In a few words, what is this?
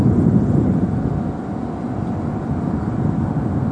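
vehicle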